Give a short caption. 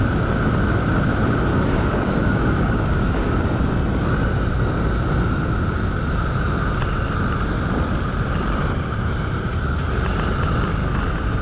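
Motorcycle engine running steadily at cruising speed, with wind noise on the microphone.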